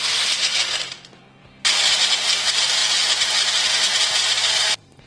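Push-down personal blender running at full speed while blending yogurt and ice cubes. It cuts out about a second in, starts again just under a second later, runs about three seconds and stops.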